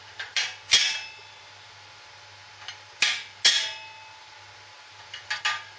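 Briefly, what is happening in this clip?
A ball-pein hammer strikes a steel drift to gently tap a new ball bearing's race into the crank housing, seating it evenly.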